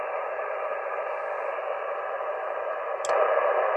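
Steady noise and interference hiss from an HF amateur transceiver's speaker, receiving the 40-metre band in SSB. About three seconds in there is a click, and the hiss turns louder as the QRM Eliminator phase noise canceller is switched off.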